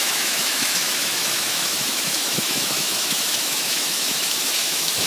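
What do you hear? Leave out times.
Heavy rain pouring steadily onto a flooded asphalt parking lot, a dense even hiss.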